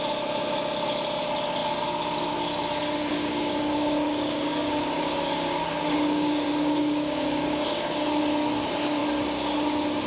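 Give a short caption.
Large vertical electric air compressor running steadily, its motor and pump giving a constant pitched drone over a steady mechanical hum.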